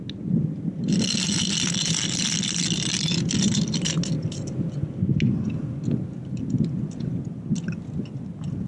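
Fishing gear being handled on a kayak: a rapid rattling scrape starting about a second in and lasting about two seconds, then scattered light clicks and taps.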